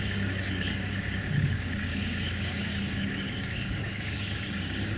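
Outdoor ambience of many small chirping calls repeating over a steady low hum.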